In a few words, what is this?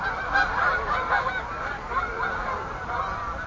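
goose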